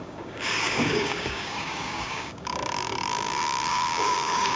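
Spinning reel's drag clicking rapidly as a hooked fish pulls line against it, followed by a steady mechanical whir from the reel.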